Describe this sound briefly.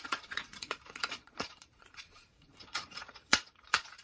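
Plastic parts of a Transformers Authentics Optimus Prime toy clicking, snapping and rattling as it is folded by hand from robot into truck mode: many irregular small clicks.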